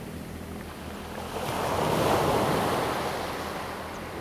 At the beach, Sound of the waves
Zoom H2n MS +XY